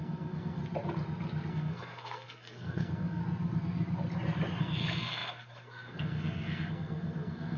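Fujidenzo JWA-6500 VT fully automatic top-load washing machine running its wash agitation. The motor hums low in stretches of about two to three seconds, each broken by a short pause as the pulsator stops and reverses, with water swishing in the drum.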